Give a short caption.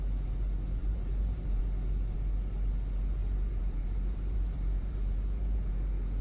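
Inside the upper deck of a London double-decker bus on the move: a steady low rumble from the engine and road, with a faint steady high whine and a few brief rattles or clicks.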